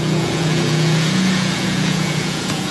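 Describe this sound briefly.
A motor vehicle engine running steadily in the background, a low hum that wavers slightly in pitch.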